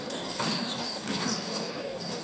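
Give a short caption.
Basketball game sounds: the ball bouncing on the court floor and short high-pitched sneaker squeaks scattered throughout, with indistinct voices in the background.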